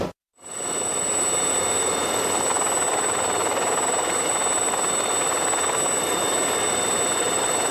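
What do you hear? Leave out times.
Helicopter cabin noise: a steady engine-and-rotor rush with a high turbine whine.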